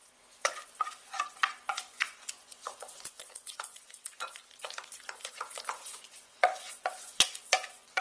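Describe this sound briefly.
Wooden spoon stirring and scraping in a glass mixing bowl and against a stainless steel saucepan: irregular runs of short clinks and taps, many with a brief ringing tone, as the thick white sauce is scraped out of the pan and stirred into the corn mixture.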